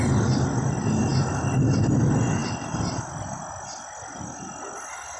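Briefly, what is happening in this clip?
Thunder rumbling.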